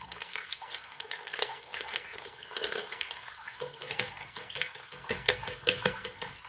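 Plastic sachet of agar-agar powder crinkling and rustling in irregular crackles as it is shaken empty over a stainless steel pot of water.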